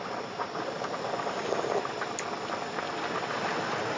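Pot of budae-jjigae (Korean army stew) bubbling and crackling as it heats, not yet at a full boil.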